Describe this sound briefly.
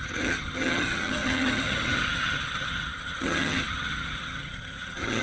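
A 250 cc KTM enduro motorcycle's engine, heard from the rider's seat, revving up and dropping back again and again as it accelerates through the gears.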